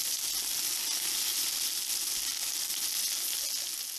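Hamburger patties sizzling on a hot steel flat-top propane griddle, a steady frying hiss that fades out near the end.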